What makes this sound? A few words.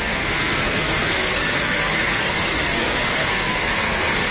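rushing water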